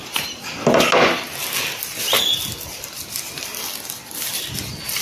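Handling noise from a smartphone being turned over in the hands, with a couple of sharp knocks about a second in and faint rubbing and clicks after.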